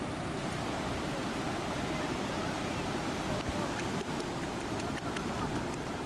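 Steady rush of ocean surf, with shallow waves washing over the sand at the water's edge.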